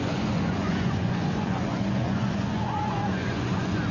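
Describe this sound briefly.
Race cars' engines running as they lap a dirt oval, a steady drone throughout, with scattered people's voices from the stands over it.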